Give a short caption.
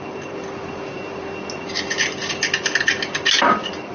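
Oyster knife scraping and clicking against the ribbed shell of a live blood clam (akagai) as it is pried open and the meat cut free.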